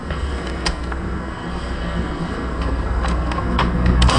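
Porthole door of a Rex RL12X front-loading washing machine being pushed shut: a few light knocks, then a sharp latching click about four seconds in, over a steady low hum.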